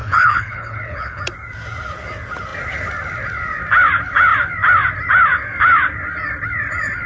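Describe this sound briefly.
Crows cawing in a dense, steady chorus.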